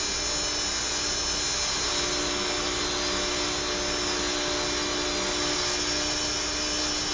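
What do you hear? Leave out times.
CNC router spindle running steadily as a 1/16-inch end mill carves shallow passes into a wooden sign: a steady high-pitched whine over a low hum.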